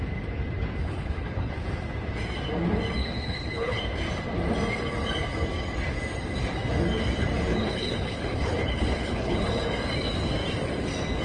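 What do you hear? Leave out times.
New York City Subway trains on the elevated tracks: steel wheels squealing in wavering high-pitched tones over a steady rumble of wheels on the structure.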